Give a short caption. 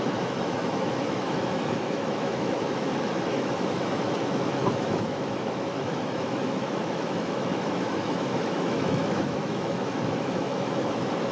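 A car driving, with steady engine and road noise heard from inside the cabin.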